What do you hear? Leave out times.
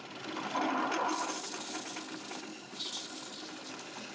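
Belt sander running and grinding rust off an old pocket-knife blade, the grinding louder in stretches.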